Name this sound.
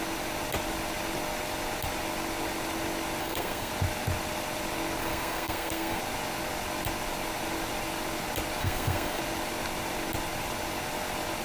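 computer mouse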